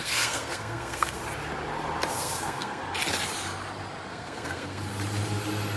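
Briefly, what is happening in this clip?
Pages of a large hardcover art book being turned by hand: several short paper swishes and rustles as the leaves flip and are smoothed down.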